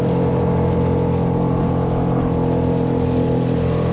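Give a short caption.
Small outboard motor pushing a solo skiff at a steady trolling speed, with water rushing along the hull.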